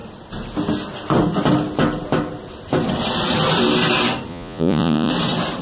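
Rusty metal roll-top bread box being handled on a table: a run of sharp metal knocks and clatters, then a rough scraping rub lasting over a second as the curved lid slides in its tracks, then a few more knocks.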